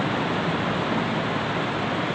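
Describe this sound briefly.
A steady, even hiss of background noise with no distinct events.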